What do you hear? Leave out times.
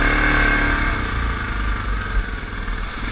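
Yamaha Grizzly 700 ATV's single-cylinder engine running on the move, its pitch climbing and easing off several times as the throttle is worked over the trail.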